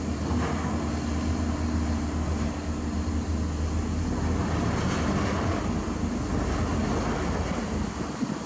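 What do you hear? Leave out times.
Diesel engines of an excavator and a dump truck running steadily.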